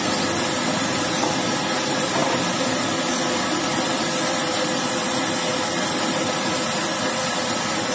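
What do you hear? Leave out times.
Gas stove burner running steadily under a wok of cooking oil being heated: a continuous, even rushing noise.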